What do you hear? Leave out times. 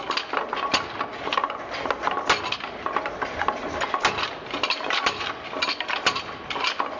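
Blacksmith's power hammer pounding red-hot steel during forge welding, in rapid repeated blows.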